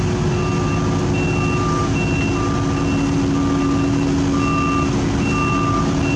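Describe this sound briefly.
Diesel engines of a Sumitomo asphalt paver and a dump truck running steadily.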